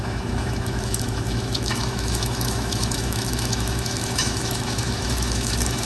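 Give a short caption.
Spring rolls deep-frying in hot oil, a fresh batch just put in.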